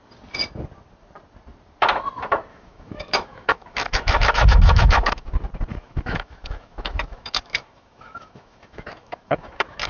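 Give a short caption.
Hand ratchet clicking as the U-bolt nuts on a front leaf spring are run down. Scattered clicks and knocks come first.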